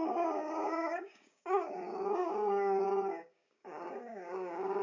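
Pit bull howling in long, wavering notes, its 'singing': one howl tails off about a second in, a second lasts nearly two seconds, and a third starts after a short pause and runs on past the end.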